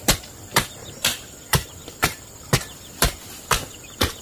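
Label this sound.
chopping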